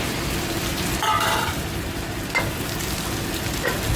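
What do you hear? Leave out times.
Oil sizzling steadily in a nonstick wok as aromatics sauté and pre-fried prawns are stir-fried.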